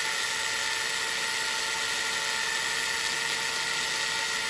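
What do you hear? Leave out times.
Angle grinder with an abrasive cut-off disc running and cutting through iron: a steady whine over a hiss, with no change in speed or load.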